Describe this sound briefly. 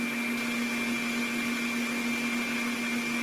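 Electric stand mixer motor starting up and running at a steady speed with its wire whisk beating cake batter: a constant hum with a high whine.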